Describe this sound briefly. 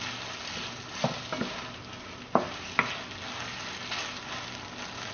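Spaghetti in sauce sizzling in a nonstick frying pan as it is stirred and tossed with a wooden spatula: a steady frying hiss with about seven sharp knocks of spatula and pan.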